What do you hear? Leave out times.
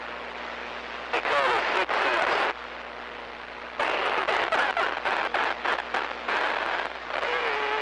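CB radio receiver playing incoming transmissions.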